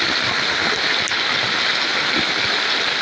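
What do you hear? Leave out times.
Steady rain falling on the jungle foliage and a tarp, with scattered drops ticking, over a steady high-pitched hiss.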